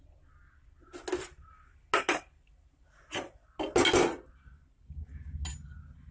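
Stainless steel kitchen utensils clinking and knocking: about half a dozen sharp metallic clinks spread over several seconds, two of them louder.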